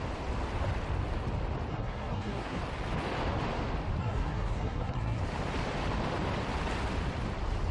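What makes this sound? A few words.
surf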